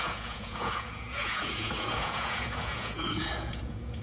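Scraping and rustling of a person and clothing shifting on a concrete floor, lying down under a vehicle, with a few light clicks near the end.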